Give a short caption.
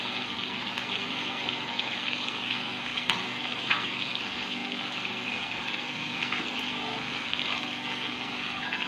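Fish pieces shallow-frying in hot oil in a wok, a steady sizzle, with a few sharp clicks as metal tongs turn the pieces.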